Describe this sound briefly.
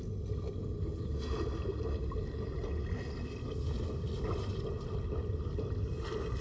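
Steady low rumbling noise, heaviest in the bass, with faint scattered light clicks over it.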